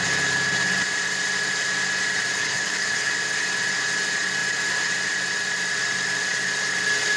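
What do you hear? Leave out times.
Milling machine running at 1000 RPM with a steady high whine while a resharpened 12 mm carbide end mill takes a 1 mm deep power-fed pass in C45 steel.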